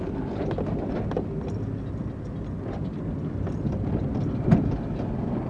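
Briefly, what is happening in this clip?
Fiat Fiorino van driving slowly, its engine and tyre noise heard from inside the cab.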